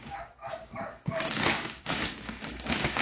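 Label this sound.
packaging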